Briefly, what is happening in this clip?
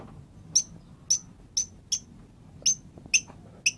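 Juvenile white-rumped shama (murai batu) singing.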